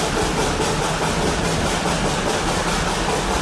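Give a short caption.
Steam locomotive No. 190, a Baldwin-built engine, working with rhythmic exhaust chuffing and a loud hiss as the train runs.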